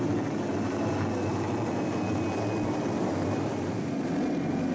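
Helicopter flying low overhead: a steady rotor and engine drone.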